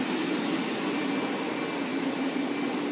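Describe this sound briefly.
Plastic spiral hose extrusion line running.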